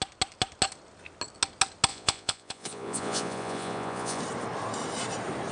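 Quick, ringing metal taps, about five a second, of a hammer striking a stone-carving chisel, which stop about two and a half seconds in. Steady outdoor noise follows as a spade digs into soil.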